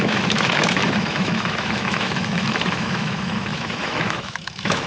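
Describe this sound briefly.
Mountain bike riding a rough trail, with a steady rush of wind over the action camera's microphone and frequent small knocks and rattles from tyres and frame.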